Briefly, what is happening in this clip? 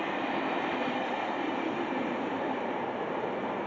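Passenger train running through a station. A steady hum comes first.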